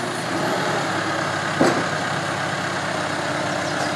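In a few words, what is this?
telehandler engine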